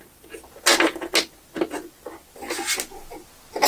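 Small clicks and knocks of a hold-down clamp, its bolt and star knob being tightened and handled on a CNC spoil board, with two sharper clicks about a second in.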